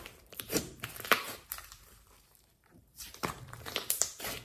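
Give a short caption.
Hands squeezing and kneading glossy slime mixed with clay, making irregular runs of sticky clicks and crackling pops with brief pauses between handfuls.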